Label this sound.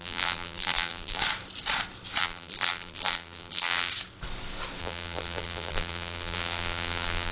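frying food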